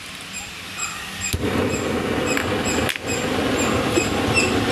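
Single-burner LPG gas stove being lit: a sharp click at the start, another about one and a half seconds in as the burner catches, then the steady rush of the burning gas flame, with one more click about three seconds in.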